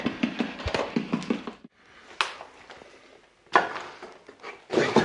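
Footsteps on a rubble-strewn basement floor: three separate steps a little over a second apart in the second half, after a quick run of clicking taps that cuts off about one and a half seconds in.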